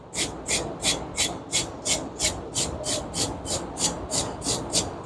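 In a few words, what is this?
wire brush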